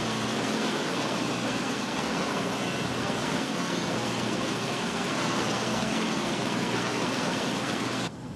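A boat's engine running steadily under a wash of water and wind noise. The sound drops off suddenly near the end.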